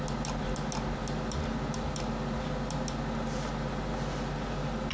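Light clicks of a computer mouse and keyboard, a dozen or so, mostly in quick pairs, with a louder pair near the end. A steady low electrical hum runs underneath.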